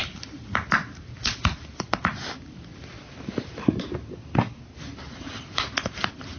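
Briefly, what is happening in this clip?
Fidget toys being pressed and handled.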